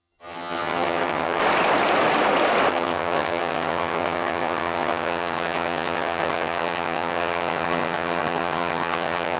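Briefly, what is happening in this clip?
Creek water flowing over a rippling surface.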